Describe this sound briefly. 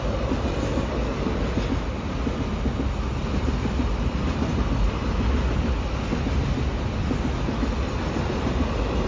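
Container freight wagons rolling past close by: a steady rumble and clatter of wheels over the rails, with scattered brief high-pitched wheel squeals.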